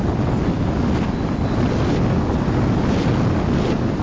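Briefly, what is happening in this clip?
Wind rushing over the microphone of a camera mounted on a hang glider in flight: a steady low rumble of buffeting, with brief gusts.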